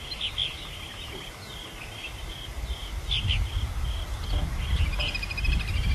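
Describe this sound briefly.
Outdoor ambience: an insect chirping in a rapid, even pulse throughout.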